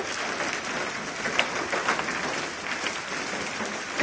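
Hailstorm: a dense, steady clatter of large hailstones striking hard surfaces, with one sharper, louder knock about one and a half seconds in.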